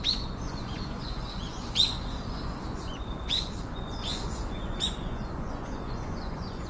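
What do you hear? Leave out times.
Small birds chirping and twittering in quick, irregular calls over a steady background hiss.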